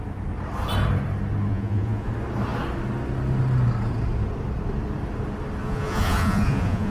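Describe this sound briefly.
Car driving in city traffic: a steady engine and road rumble.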